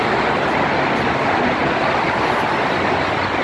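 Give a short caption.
Steady hum of city street traffic, an even noise without distinct events.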